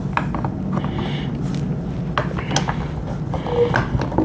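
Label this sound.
pen press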